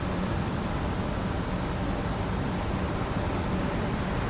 Sedanstraße, Regensburg, Deutschland - Mitternacht in Regensburg
Mitternachtsgeläut der St. Cäcilia Kirche im Ostenviertel in Regensburg.
Oberpfalz, Bayern, Deutschland, 28 December